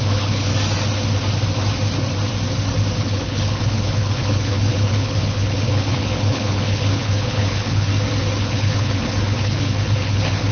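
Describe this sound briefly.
Spice paste and sliced sausage sizzling in a hot wok as they are stir-fried, with now and then the scrape of a wooden spatula, over a steady low hum.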